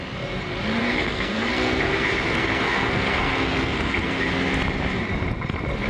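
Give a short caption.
Side-by-side UTV engine heard from on board while racing, revving up and easing off again and again with the throttle over a constant rush of noise.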